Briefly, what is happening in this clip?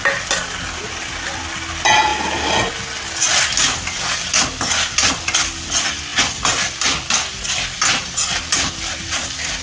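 Steel spoon stirring and tossing fried baby corn in a sauce-coated non-stick kadai, scraping and knocking against the pan, with the food frying and sizzling underneath.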